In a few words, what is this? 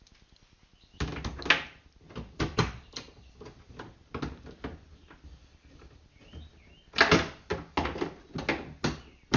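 tailgate hardware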